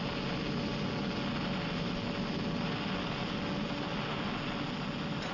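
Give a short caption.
TIG welding arc burning on copper.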